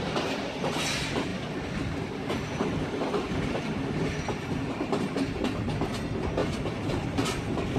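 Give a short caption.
Karakoram Express passenger coach's wheels clattering over rail joints and points as the train pulls into a station, heard from the coach's open doorway.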